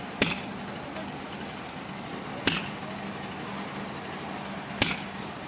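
Three sharp metallic clangs, evenly spaced about two and a half seconds apart, each with a brief high ring, like a tool striking metal. A steady low hum runs underneath.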